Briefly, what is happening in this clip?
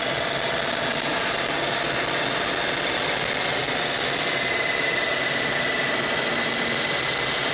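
Steady rush of air streaming over the canopy of a G103 Twin Astir II glider in flight.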